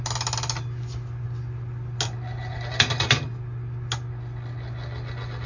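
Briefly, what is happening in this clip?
Vintage Gamewell fire alarm telegraph register and its take-up reel being worked by hand.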